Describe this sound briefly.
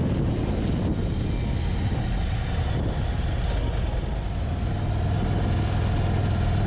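Harley-Davidson motorcycle engine running under way through a series of curves, with wind rushing over the camera microphone.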